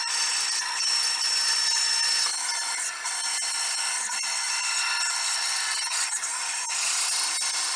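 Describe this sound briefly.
HAIS band saw cutting a block of wood.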